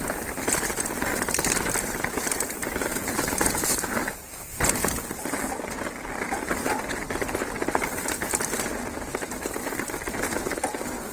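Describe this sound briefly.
Mountain bike tyres rolling fast down a dirt forest trail covered in fallen leaves: a steady crackling rush.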